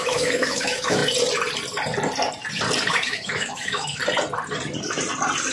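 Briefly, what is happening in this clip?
Kitchen tap running into a steel bowl of leafy greens, water splashing as the leaves are rinsed and handled.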